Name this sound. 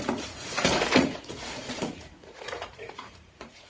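packaging handling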